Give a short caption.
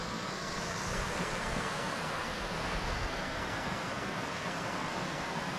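Mountain stream rushing down a series of small rock cascades.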